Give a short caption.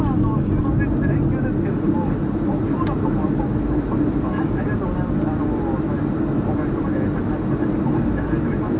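Steady road and engine noise inside a moving car's cabin, with a car radio playing faintly underneath.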